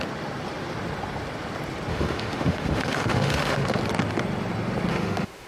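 Strong hurricane wind gusting with rain, buffeting the microphone, with a few sharp knocks in the middle. The sound drops away suddenly shortly before the end.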